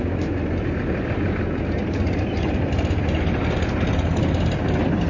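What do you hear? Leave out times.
Tractor and excavator diesel engines running steadily.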